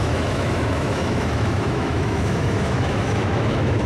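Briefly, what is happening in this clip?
Twin jet engines of a Boeing 737 cargo jet at takeoff power during the takeoff roll.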